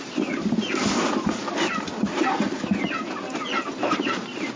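Chickens clucking repeatedly, with short knocks and rustles of cardboard as a box's flaps are folded shut.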